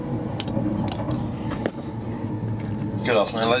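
Steady running noise inside a Class 390 Pendolino electric train carriage travelling at speed, with a few light clicks. Near the end the on-board public-address announcement begins, its voice thin as through a small loudspeaker.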